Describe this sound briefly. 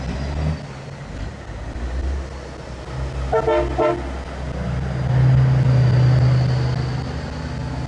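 Semi-truck tractors driving past on a wet road.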